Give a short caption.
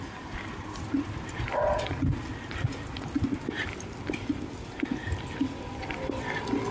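Light rain.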